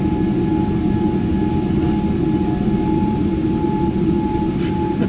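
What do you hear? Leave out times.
Steady cabin rumble inside a Boeing 787-10 taxiing after landing, its engines at idle, with a thin high whine held on one pitch.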